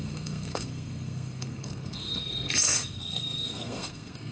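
Hands handling a taped cardboard delivery parcel, with a click about half a second in and a short rip of packing tape being peeled about two and a half seconds in, over a low steady hum.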